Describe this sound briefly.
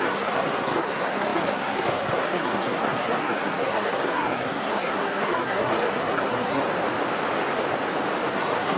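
River rapids: turbulent white water rushing over rocks, a steady, even rush of noise with no swells.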